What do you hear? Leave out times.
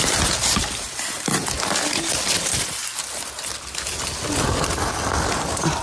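A metal digging rod scraping and knocking in soil and dry leaf litter, with leaves rustling and scattered sharp clicks.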